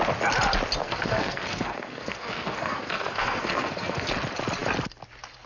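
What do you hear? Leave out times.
A group of horses ridden over forest ground.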